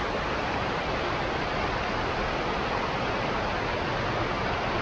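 Steady rushing of an underground waterfall falling down a cave wall.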